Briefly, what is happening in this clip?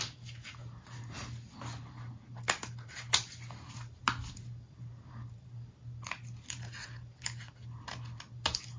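Small craft scissors snipping paper in scattered short cuts, with paper being shifted and handled between snips, over a faint steady low hum.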